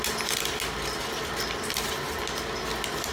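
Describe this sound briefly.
Small craft scissors snipping through vellum, a translucent tracing paper, in soft, short, irregular cuts.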